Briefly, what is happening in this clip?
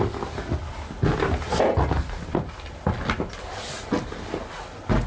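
Footsteps climbing a staircase: irregular knocks and thumps, with a few heavier thuds.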